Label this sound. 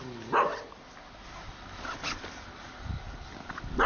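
dog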